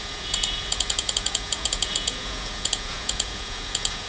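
Quick run of sharp computer mouse clicks, about twenty in all. They come fast through the first half and then thin out to a few scattered pairs.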